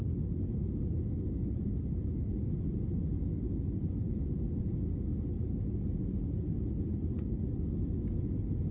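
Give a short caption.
Jet airliner cabin noise on takeoff: a steady low rumble of the engines at takeoff power, heard inside the cabin, which carries on unchanged through the takeoff run and into the climb after liftoff.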